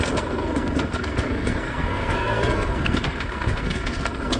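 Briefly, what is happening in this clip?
Dirt bike engine running under constantly changing throttle while riding.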